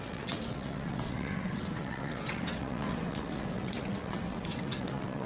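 Fingers mixing rice with mashed potato and bean bhorta on a steel plate: soft, squishy sounds with a few small clicks spaced about a second apart.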